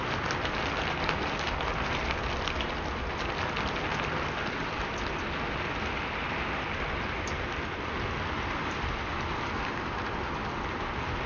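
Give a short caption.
Steady rain drumming on a sheet-metal roof: a dense, even patter with individual sharper drop ticks scattered through it.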